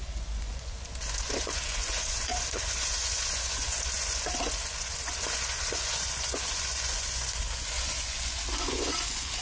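Chopped shallots and green paste sizzling in oil in a clay pot, the sizzle growing stronger about a second in. A metal ladle stirs through them and clicks against the pot now and then.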